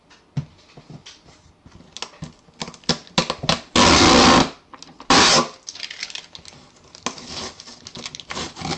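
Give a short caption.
Cellophane shrink-wrap crinkling and tearing as it is cut and pulled off a cardboard box, in long scratchy stretches with a quieter lull mid-way.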